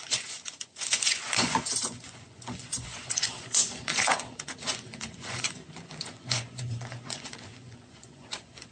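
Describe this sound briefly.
Felt-tip marker scratching across paper in quick hatching strokes, coming in irregular bursts with short pauses between them.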